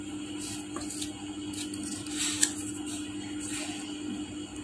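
Soft, brief rustles and scrapes of paper petals being handled and rubbed with a glue stick, with one sharper tap about two and a half seconds in. A steady low hum runs underneath.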